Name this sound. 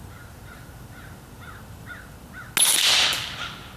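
air rifle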